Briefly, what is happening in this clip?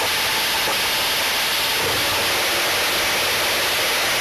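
LG Intellowasher front-loading washing machine running its drum hard, a loud steady racket that overloads the microphone.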